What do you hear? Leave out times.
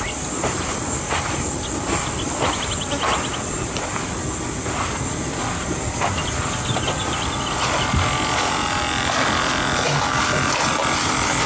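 Insects buzzing steadily, with scattered faint clicks.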